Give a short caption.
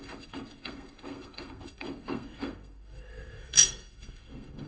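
Nut on a rusty propeller shaft coupling being worked loose by hand and with pliers: repeated small metal scrapes, rubbing and clicks.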